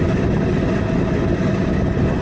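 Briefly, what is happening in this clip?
Steady running noise of a moving road vehicle, engine hum mixed with road and wind noise, heard from on board.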